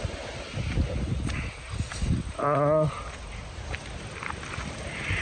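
A farm animal bleating once, a single quavering call of about half a second, about two and a half seconds in, over a low rumbling background.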